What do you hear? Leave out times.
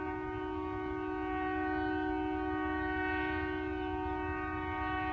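Indian Railways train horns over a low rumble.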